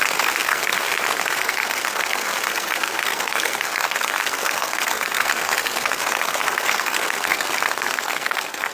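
Applause from a large massed crowd of uniformed soldiers and officials: dense, steady clapping from many hands that dies down near the end.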